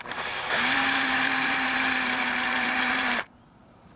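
Power drill with a small bit boring through the primer end of a spent .223 Remington brass casing: the motor comes up to speed about half a second in, runs at a steady pitch for under three seconds, and stops suddenly. A single short knock follows near the end.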